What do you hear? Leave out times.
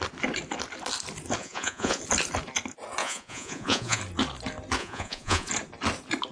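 Close-miked biting into and chewing a mouthful of gimbap (seaweed-wrapped rice roll): a steady run of many short, wet crunching clicks.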